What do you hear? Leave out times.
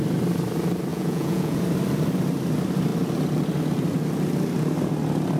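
A large pack of motorcycles, sport bikes and small commuter bikes, riding together in convoy with a steady, continuous engine drone at cruising speed.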